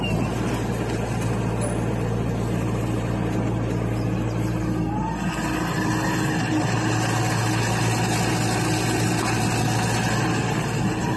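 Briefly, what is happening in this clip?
John Deere 60G compact excavator's diesel engine running steadily under working load as the hydraulics dig and move soil.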